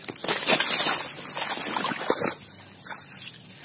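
Irregular rustling and scuffling with quick crackles, loudest in the first two and a half seconds, then fading: a freshly landed tilapia flapping about while it is handled.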